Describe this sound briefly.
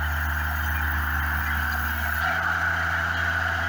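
Homemade portable band sawmill running under load: the engine on the saw head drones steadily while the band blade cuts lengthwise through a log.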